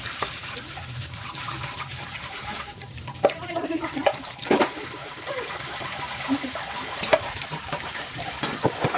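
Tap water running into a sink while dishes are washed by hand, with several sharp clinks of dishware knocking together.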